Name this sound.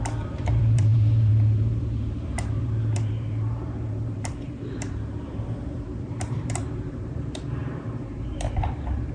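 mouse click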